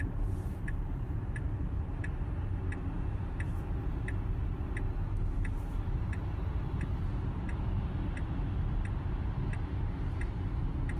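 Tesla Model X turn signal ticking steadily, about three ticks every two seconds, over road and tyre noise inside the cabin. The signal is on to request an Autopilot automatic lane change that has not yet happened.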